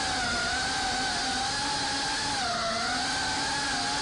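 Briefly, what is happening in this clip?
Geprc CineLog 35 cinewhoop FPV drone's motors and propellers whining loudly, the pitch wavering up and down with the throttle in low flight.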